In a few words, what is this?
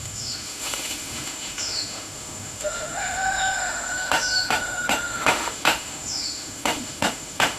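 knocking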